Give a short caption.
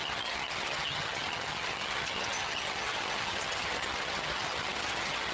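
Steady rain falling, a continuous even hiss with scattered drips, and short bird chirps now and then.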